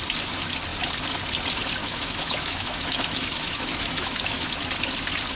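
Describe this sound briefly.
Water trickling and dripping from a seep in a rock face into a plastic jug held under it: a steady splashing trickle with many small drips.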